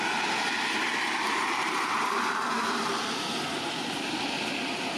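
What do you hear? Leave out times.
Twin-engine wide-body jet airliner at takeoff thrust on its takeoff roll and climb: a steady jet engine noise with a whine that swells and shifts in pitch a couple of times.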